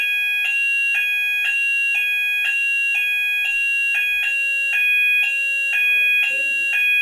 Dumfries, UK - fire alarm ...
fire alarm ... dpa 4060s in parabolic to mixpre3 ... best part of two hours before it was silenced ...